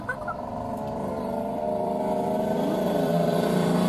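A motor vehicle engine running close by with a steady pitch, growing louder toward the end.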